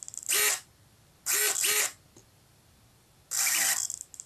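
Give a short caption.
A row of RC car servos moving their output horns in short bursts of motor whine and gear noise, mostly in quick pairs, about a dozen times.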